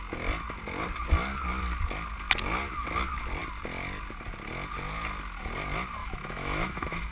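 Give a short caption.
Trials motorcycle engine running at low revs, the pitch rising and falling in short blips of the throttle as the bike picks its way down a rocky section, with wind rumble on the microphone.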